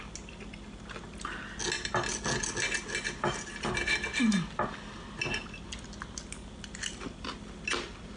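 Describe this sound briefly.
Knives and forks clinking and scraping on ceramic dinner plates as roast beef is cut and eaten.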